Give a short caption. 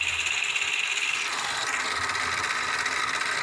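Homemade mini lathe, driven by a used sewing-machine motor, running and spinning a wooden dowel in its three-jaw chuck, with no tool cutting: a steady whirring hum.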